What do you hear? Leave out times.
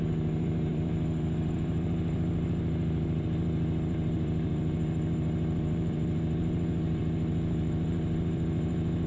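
Big-cube diesel engine of a semi truck heard from inside the cab, running steadily while it holds the truck back on the grade.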